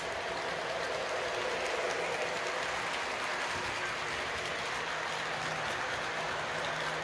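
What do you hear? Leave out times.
Model train running past on its track, a steady rumble and clatter of wheels and motor.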